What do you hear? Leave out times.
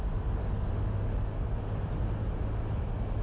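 Loud, steady wind noise buffeting an action camera's microphone on a moving motorcycle, mixed with the motorcycle's engine and road noise.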